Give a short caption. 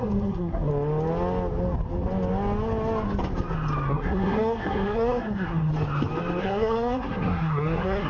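Drift car's engine heard from inside the cabin while drifting in a low gear.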